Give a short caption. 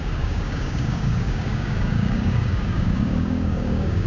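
Steady city street traffic noise, vehicles running past over the hiss of heavy rain.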